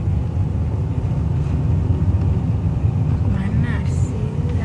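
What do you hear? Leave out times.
Car interior noise while driving: a steady low rumble of engine and tyres on the road, with scattered light clicks and rattles from the cabin.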